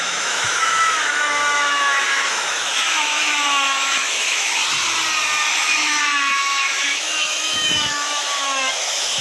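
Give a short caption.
Electric wood router running at high speed and cutting into a wooden block. Its whine dips in pitch each time the bit bites into the wood and climbs back as the cut eases, over a steady rush of cutting noise.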